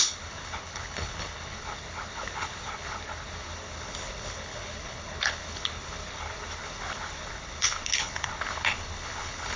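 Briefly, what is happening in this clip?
Extra-long latex gloves being handled, giving a few sharp rubber snaps over a faint rustle.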